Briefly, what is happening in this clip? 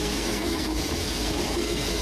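Ender-3 V3 KE 3D printer running a print: a steady fan hiss under a motor hum whose tones swell and fade as the print head moves.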